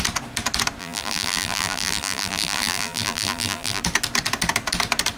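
Computer keyboard typing: a rapid, irregular run of key clicks, many a second, stopping abruptly.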